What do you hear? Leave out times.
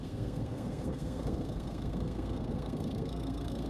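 A tractor's engine running steadily as it tows a wooden-sided passenger wagon along pavement, with the rumble of the wagon rolling underneath.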